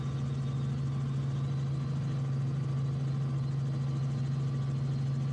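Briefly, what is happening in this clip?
Cabin noise of a Robinson helicopter as it climbs out after takeoff, as recorded by its cockpit camera system: a loud, steady drone of engine and rotors with a faint high whine.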